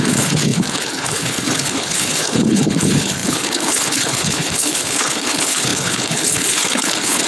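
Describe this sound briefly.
Mini BMX bike rolling along a road, with a steady tyre and wind hiss.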